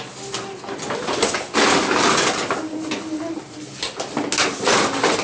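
Paper and plastic shopping bags rustling as they are handled, in two bouts: about two seconds in and again near the end. Between them come a few short, faint, low coo-like calls, like a bird cooing.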